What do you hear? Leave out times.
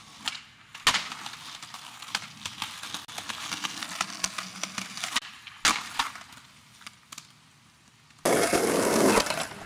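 Skateboards rolling on concrete and asphalt, with many sharp clacks of boards popping and landing over several tricks.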